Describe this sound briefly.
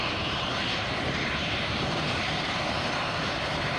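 Jet engines of an Airbus A320-232, its twin IAE V2500 turbofans, running as the airliner taxis past: a steady, even engine noise with a faint high whine.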